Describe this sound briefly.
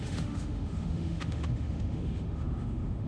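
Steady low engine rumble, like a boat motor running.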